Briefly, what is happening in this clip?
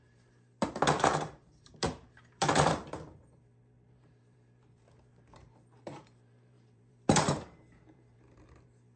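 Bar clamps being loosened off a clamped wooden panel and set down on a wooden workbench: a string of irregular clanks and knocks.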